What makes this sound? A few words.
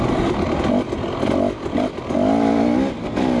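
dirt bike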